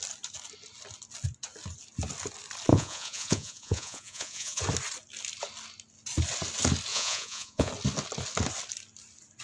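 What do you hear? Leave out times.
Plastic wrapping and bags crinkling as packaging is handled inside a cardboard box, with scattered knocks and taps.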